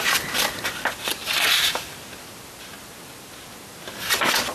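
Paper rustling as pages of the Rogue Trader rulebook are handled and turned: several short rustles in the first two seconds, a lull, then another rustle near the end.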